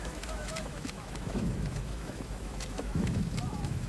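Men's voices and laughter among soldiers crowded together, over a steady hiss of rain, with scattered sharp clicks and knocks of kit.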